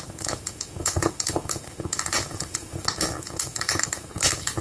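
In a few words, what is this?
steam engine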